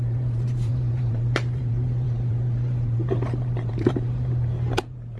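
Sublimation paper and heat tape being peeled off pressed socks on a heat press: faint paper rustling with a few sharp clicks, the loudest about 4.5 s in. A steady low hum runs underneath and drops in level at that last click.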